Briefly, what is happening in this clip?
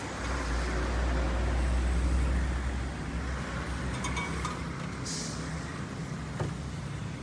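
Roadside traffic.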